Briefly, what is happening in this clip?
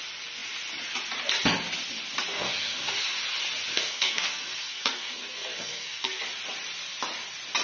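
Diced meat and carrot strips frying in a wok with a steady sizzle.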